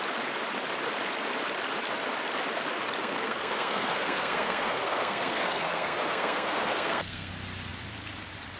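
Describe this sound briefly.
Water rushing over a small rocky cascade in a creek.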